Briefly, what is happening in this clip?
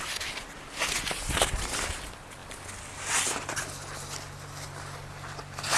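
Ultralight folding camp chair being put together by hand: the nylon seat fabric rustles and swishes, and the frame poles click and rattle as the seat's corners are worked over the pole ends, with shuffling on dry leaf litter.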